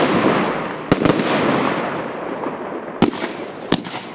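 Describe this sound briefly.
Fireworks display: aerial shells bursting in quick succession.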